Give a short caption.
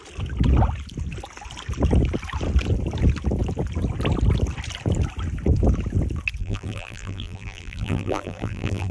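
Sea water lapping and sloshing against shoreline rocks, with irregular low gusts of wind on the microphone.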